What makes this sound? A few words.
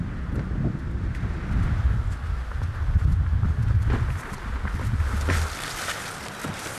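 wind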